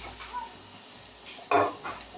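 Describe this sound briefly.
Metal spoon clinking against ceramic coffee mugs.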